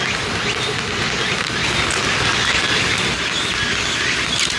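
Outdoor ambience with a steady insect buzz and scattered short bird chirps. A few sharp clicks come near the end.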